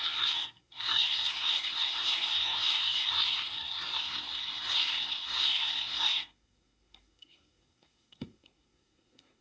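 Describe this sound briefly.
K-TOR Pocket Socket hand-crank generator being cranked, a steady whirring with a gear whine.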